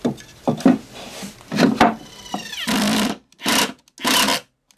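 Plastic hose coupler and plywood plate knocked and shuffled into place on wood. Then a cordless drill drives screws in four short bursts, the first about three seconds in.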